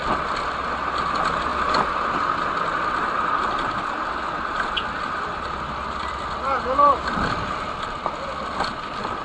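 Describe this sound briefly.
Motorcycle riding slowly along the gravel ballast of a railway track.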